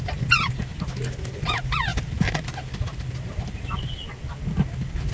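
Newborn kittens, about six days old, mewing while they nurse: about half a dozen short, faint, high-pitched squeaky calls, most sliding down in pitch.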